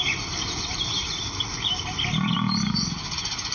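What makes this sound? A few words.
lion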